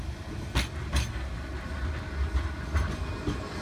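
Blackpool's modern Bombardier Flexity 2 tram running along the line: a steady low rumble with about four sharp clacks as the wheels pass over rail joints.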